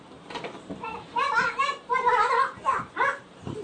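Men's voices talking loudly in short bursts. The first second is quieter, and then the speech builds.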